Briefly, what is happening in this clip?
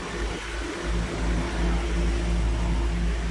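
Outdoor urban background.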